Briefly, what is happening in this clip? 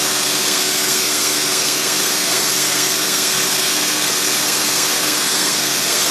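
Flexible-shaft rotary carving tool running with a fine needle burr grinding jade: a loud, steady whirring hiss.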